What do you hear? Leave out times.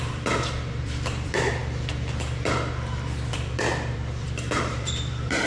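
Pickleball paddles hitting a hard plastic pickleball in a long rally.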